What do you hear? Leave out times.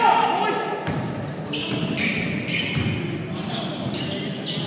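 Basketball game in an echoing gym: a ball bouncing on the hardwood floor, with players' voices calling out across the court.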